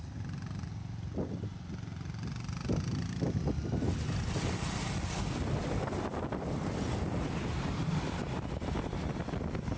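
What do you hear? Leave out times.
Motorcycle engine running under way, with wind rushing over the microphone.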